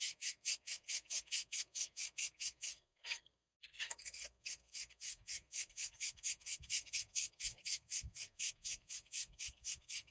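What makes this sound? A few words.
ratchet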